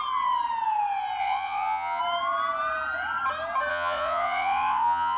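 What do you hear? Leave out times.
Several police car sirens sounding at once, their wails overlapping in slow rising and falling sweeps.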